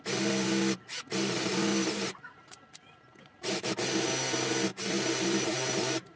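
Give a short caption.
Cordless drill boring into a concrete wall.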